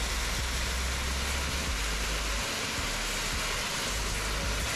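Steady rushing roar of a waterfall close by, heavy water falling hard, with a low rumble underneath that drops out briefly about halfway.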